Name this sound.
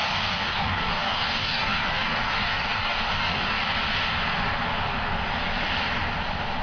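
jet engine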